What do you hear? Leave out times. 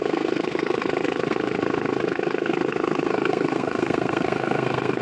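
Air ambulance helicopter approaching to land overhead: steady rotor and turbine noise that grows louder as it comes in.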